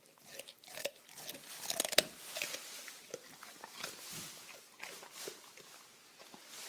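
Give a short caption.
Pit bull–basset hound mix dog biting and chewing a carrot, with repeated irregular crunches.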